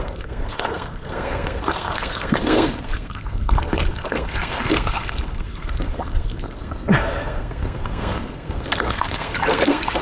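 Irregular splashing and sloshing of shallow seawater as a hooked sea trout thrashes at the surface, growing louder near the end as the fish is scooped into a landing net.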